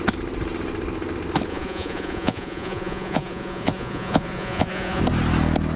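A large knife chopping through a big catla fish into a wooden log block, about ten sharp chops at an uneven pace, over a steady engine hum.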